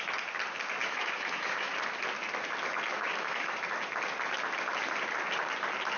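A roomful of people applauding, breaking out suddenly and keeping up steadily as many hands clap at once.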